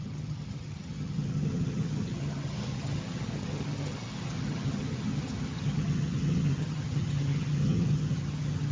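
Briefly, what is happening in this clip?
Rain falling with rolling thunder.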